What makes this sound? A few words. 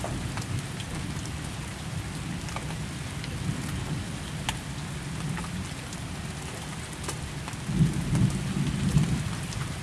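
thunderstorm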